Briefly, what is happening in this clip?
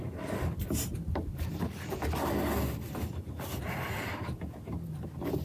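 An embroidery needle and thread being drawn through fabric stretched in a wooden hoop: several soft rubbing, scraping swells as the thread is pulled through the cloth, with a few light ticks between them.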